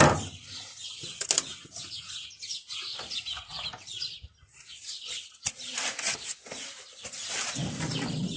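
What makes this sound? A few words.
birds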